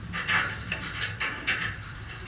contact microphones on the fence that is in the forest
28 February, 14:55